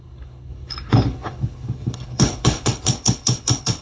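A single knock about a second in, then a steel rod tapped quickly and repeatedly against a starter's Bendix drive: sharp ringing metal-on-metal taps, about five a second.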